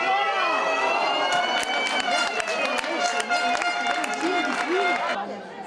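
Players' voices shouting across a football pitch during play, over a steady held tone, with a rapid run of sharp clicks in the middle; the sound cuts off abruptly near the end.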